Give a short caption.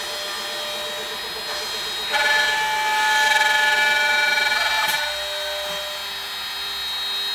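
Wooden-door lock-hole and hinge-slot drilling machine at work.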